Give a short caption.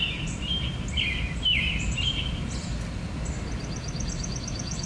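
Northern mockingbird singing in bursts of quick, repeated phrases.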